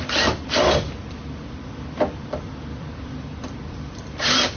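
Cordless drill-driver run in short bursts, backing the hinge screws out of a wooden cabinet door: three quick bursts in the first second, a couple of small clicks about two seconds in, and two more bursts near the end.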